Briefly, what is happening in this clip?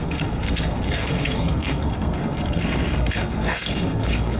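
Lemon half squeezed by hand through a small metal mesh strainer.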